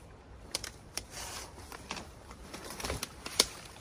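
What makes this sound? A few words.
flowing water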